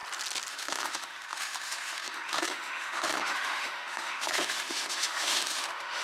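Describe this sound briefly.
Reflective foil bubble insulation being handled, folded and rolled, crinkling steadily with sharp crackles scattered through.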